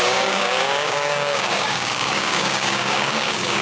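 Demolition derby car engines revving hard in the mud arena, one rising in pitch for about the first second and a half, over a steady din of the other cars.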